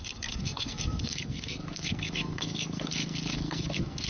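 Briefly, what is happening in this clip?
Pestle grinding and tapping chilies in a cobek mortar for sambal: many short clicks and scrapes, with a steady low hum underneath.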